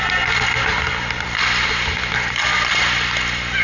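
Inline hockey players shouting to each other during play, with several sharp clacks of sticks and puck on the rink.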